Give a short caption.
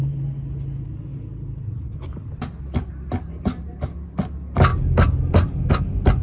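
Knife chopping on a cutting board: a few scattered cuts.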